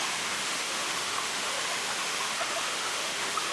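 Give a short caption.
A steady, even rushing noise with a few faint ticks scattered through it.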